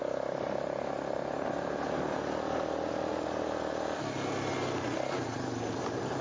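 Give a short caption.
Small off-road vehicle engine running steadily while being ridden.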